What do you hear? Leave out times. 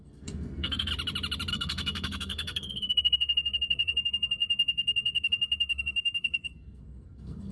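Ashy drongo singing.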